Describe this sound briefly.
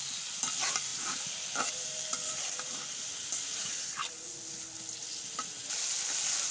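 Spiced pigeon meat sizzling in hot oil in a metal karai, being dry-fried (koshano) on high heat.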